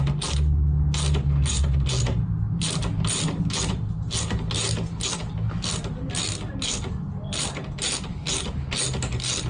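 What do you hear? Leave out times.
Socket ratchet clicking as the lower 12 mm bolt of a Honda Grom's rear-set bracket is loosened.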